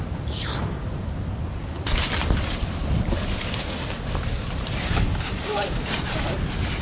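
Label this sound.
outdoor ambience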